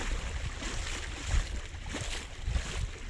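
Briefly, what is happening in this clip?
Floodwater rushing strongly across a road, with wind buffeting the microphone in gusts.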